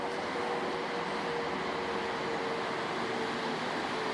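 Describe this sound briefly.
Railway train noise at a station.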